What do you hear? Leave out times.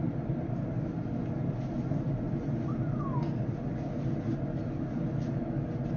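Steady low rumble of a running Camp Chef pellet smoker with its lid open. Over it come a few sharp clicks and crinkles as tongs lift a foil-wrapped rack of ribs off the grate.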